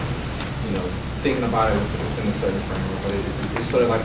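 A person speaking at a low level in a room, the words not made out, with a few light clicks.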